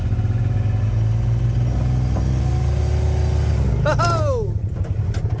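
John Deere Gator utility vehicle's engine running and revving up under load for about four seconds as it drives across boggy ground, then settling back to an even chugging beat. A short shout about three and a half seconds in.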